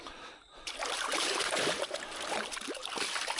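Creek water splashing loudly and irregularly, starting about half a second in, as a small hooked Murray cod is landed by hand in the shallows.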